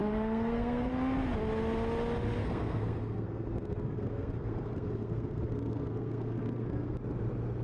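Motorcycle engine revving up under acceleration, with a gear change about a second in and a shorter pull after it, then running steadily at cruising speed under a constant rush of wind and road noise.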